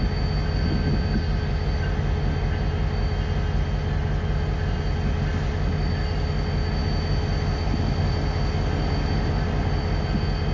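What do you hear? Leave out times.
BNSF diesel-electric freight locomotives running as their consist moves along the track. A steady deep engine rumble carries a constant high whine over it.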